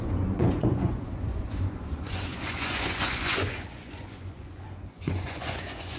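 A sharp knock about half a second in, followed by a few handling clicks, then crumpled paper wrapping rustling as a hand reaches in among the paper-wrapped plants in a cardboard box.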